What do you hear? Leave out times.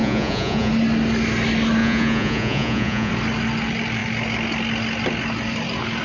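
A vehicle engine idling close by, a steady low hum that holds an even pitch throughout.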